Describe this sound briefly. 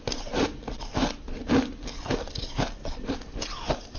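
A person chewing and crunching mouthfuls of ice, a dense run of crisp crunches picked up close by a lapel microphone.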